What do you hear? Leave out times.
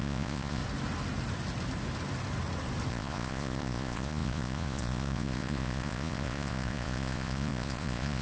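Steady rain falling, a constant hiss over a low rumble, with a few faint ticks.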